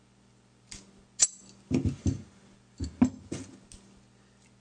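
Brass gas-welding torch parts clinking and knocking together as they are taken apart and set down on a table: a string of sharp metal clicks and taps from about a second in to about four seconds, the loudest near a second and a half.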